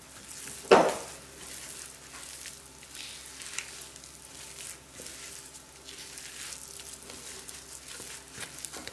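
Silicone spatula stirring and scraping crumbly cookie dough around a glass mixing bowl, a string of faint, irregular scrapes. One sharp, loud knock with a short ring comes about a second in.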